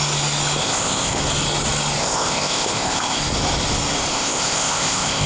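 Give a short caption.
Self-service wash bay pressure washer running: a steady pump hum under the hiss of the spray wand. Three louder bursts of rushing spray stand out.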